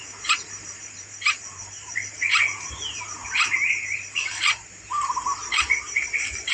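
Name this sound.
bird chick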